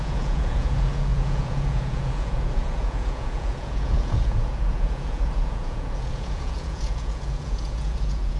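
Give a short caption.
Dashcam recording from inside a moving car: a steady low rumble of engine and road noise.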